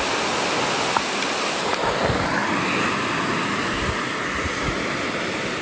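Steady rushing hiss of creek water running over rocks, with a few low wind thumps on the microphone from about one and a half seconds in.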